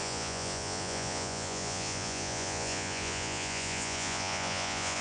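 Steady rush of a fast-flowing, muddy flash-flood stream of rainwater in a desert wadi.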